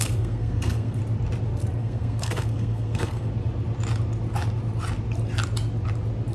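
A person biting into and chewing jalapeño potato chips: a string of irregular, crisp crunches over a steady low hum.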